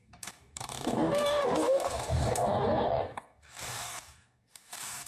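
A voice speaking for about two seconds, then two short hissing noises.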